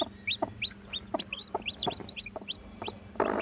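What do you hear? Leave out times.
Newly hatched chicks peeping faintly, with many short, falling peeps in quick succession.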